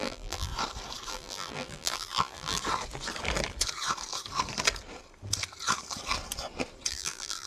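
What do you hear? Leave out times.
Bites into a block of soft, snow-like ice dusted with matcha powder: repeated crunching and chewing.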